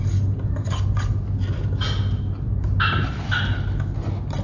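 Plastic spoon scraping and clicking inside a small paper cup as food is scooped out, a string of short scrapes over a steady low hum.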